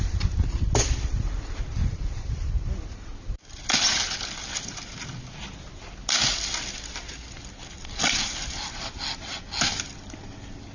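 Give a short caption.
Firewood being chopped.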